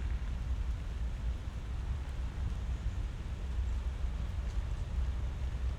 Tempelhofer Feld, Berlin, Deutschland - falling leaves
gray autumn day, light breeze in the poplars, some rain drops and leaves are fallig down.
(SD702, AT BP4025)
11 November 2012, 14:00